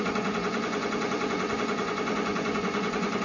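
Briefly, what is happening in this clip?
Ricoma 2002-8S two-head embroidery machine running steadily as it stitches a design, with a fast, even rattle of needle strokes.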